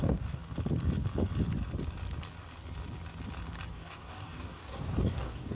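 Wind buffeting the microphone, an uneven low rumble that eases off in the middle and picks up again near the end.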